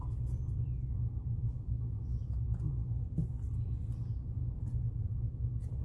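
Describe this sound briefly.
Steady low background hum with a few light clicks and taps, the sound of small cups and painting supplies being handled.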